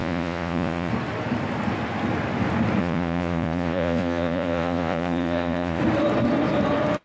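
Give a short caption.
Football stadium crowd noise, a dense mass of voices.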